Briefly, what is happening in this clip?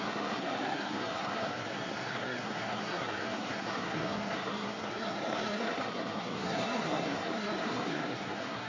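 Engines running steadily: a semi truck idling close by, with a forklift's engine at work nearby.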